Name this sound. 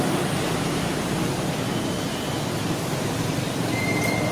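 background noise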